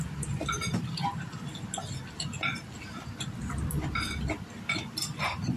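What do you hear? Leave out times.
Eating sounds: chopsticks tapping and scraping irregularly on a ceramic plate while picking up food, with mouth and chewing noises close to the microphone.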